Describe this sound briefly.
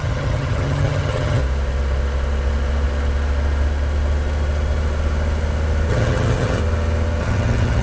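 Diesel engine of a 1977 Mercedes 206D (Hanomag-Henschel) van running under way, heard from inside the cab with a heavy low drone and road noise.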